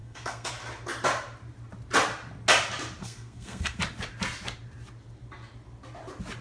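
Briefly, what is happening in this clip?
A Boston terrier puppy playing with a feather: irregular clicks and scuffles.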